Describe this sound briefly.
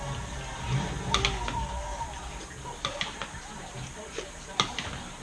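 Eating cereal with a spoon from a bowl: the spoon clicks against the bowl now and then, with slurping that draws air in along with the milk.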